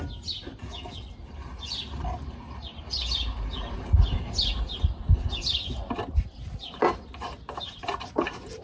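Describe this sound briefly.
Scattered metallic clicks and clinks of a ring spanner, nuts and bolts against the rusty steel gongs of a vintage electric fire bell being unbolted, with birds chirping.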